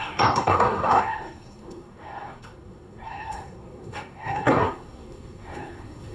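Domestic cat meowing over and over, short rising-and-falling meows about once a second. Two louder noisy bursts stand out, one near the start and the loudest about four and a half seconds in.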